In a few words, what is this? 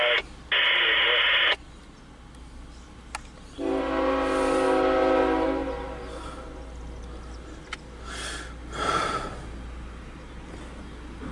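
train horn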